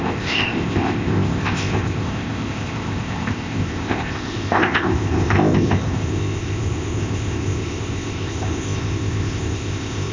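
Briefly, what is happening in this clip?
Diesel dump truck engines running steadily while the trucks manoeuvre, their pitch wandering up and down.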